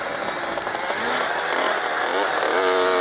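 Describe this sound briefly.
Dirt bike engine being ridden hard, revving up with rising pitch and dropping off again several times as the throttle is opened and closed.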